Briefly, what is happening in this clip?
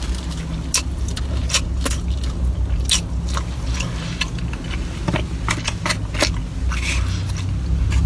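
A person chewing food with scattered clicks, scrapes and rustles as rice and chicken are picked from a styrofoam takeout box by hand.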